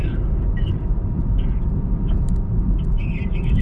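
Steady road and engine rumble heard from inside a car's cabin at highway speed, with several brief high-pitched squeaks scattered through it.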